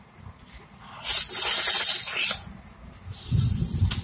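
Close-miked bite into a fresh strawberry dipped in sweetened condensed cream: a wet, crisp tearing sound lasting about a second and a half, then a lower, duller chewing sound near the end.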